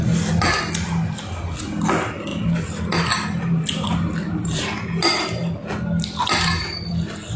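A metal spoon and fork clinking and scraping against a plate while eating, with sharp clinks about five and six and a half seconds in. A steady low hum runs underneath.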